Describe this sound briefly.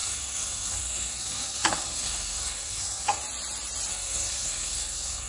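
Sliced onions and chicken pieces sizzling steadily in butter in a nonstick pan, stirred with a wooden spatula that scrapes and knocks against the pan several times.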